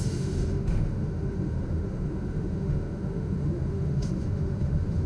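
Car driving, heard from inside the cabin: a steady low engine and road rumble, with a short hiss near the start.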